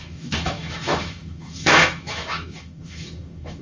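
A sheet of drawing paper being handled on a tabletop: a few soft rustles, then one sharp knock about two seconds in.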